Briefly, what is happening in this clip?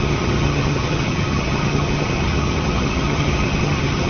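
Bell 47 helicopter in flight: piston engine and main rotor running steadily, with a constant whine over dense low noise, heard from outside the open bubble cockpit with wind on the microphone.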